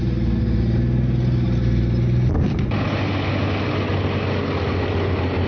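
Merkava tanks' diesel engines running as the tanks drive, a steady low drone. About two and a half seconds in it changes abruptly to a rougher, noisier engine sound from another tank.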